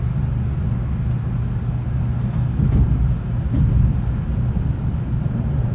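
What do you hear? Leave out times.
Steady low rumble of a Shinkansen bullet train running, heard from inside the passenger cabin.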